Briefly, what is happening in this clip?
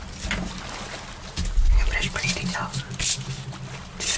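Soft rubbing and scattered light clicks from handling objects right at the microphone.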